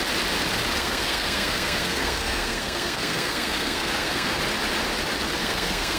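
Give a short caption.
Heavy rain falling on a moving car and its tyres hissing on the flooded road, heard from inside the car as a steady noise with a low rumble underneath.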